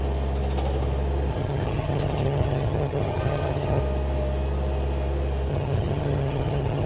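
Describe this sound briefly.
Gehl 4625SX skid steer's diesel engine running steadily: a constant low drone with scattered faint ticks.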